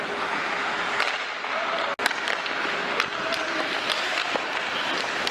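Hockey skates scraping across rink ice under a steady hiss, with scattered sharp clacks of sticks and puck. The sound cuts out for an instant about two seconds in.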